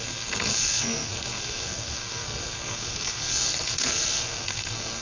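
Computer keyboard keystrokes, a few scattered taps with a short flurry of keys about three and a half seconds in, over a steady low hum.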